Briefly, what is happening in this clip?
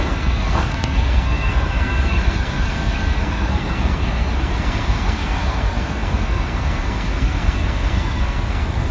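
Steady low rumble of a freight train's cars rolling away down the track.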